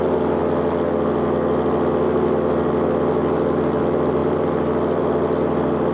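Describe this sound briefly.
Paramotor engine and propeller running steadily in flight, with a constant drone.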